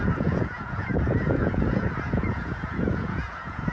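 A flock of geese honking, many calls overlapping in a steady chorus.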